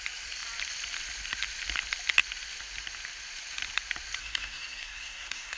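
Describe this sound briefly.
Waterfall water pouring onto the camera close up.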